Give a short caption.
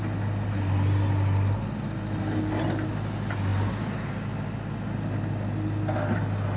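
JCB backhoe loader's diesel engine running steadily as the backhoe arm digs, the engine note swelling at times under the work.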